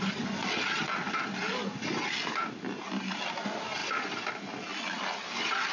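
Long metal ladle stirring in a large aluminium pot, scraping and knocking against the metal at irregular intervals, over the steady sizzle of sliced onions frying in hot oil.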